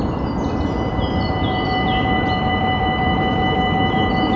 Sijsjesgaarde, Ganshoren, Belgium - Marais de Jette
recording trip with Stijn Demeulenaere and Jan Locus
Lom Uzi's + MixPre3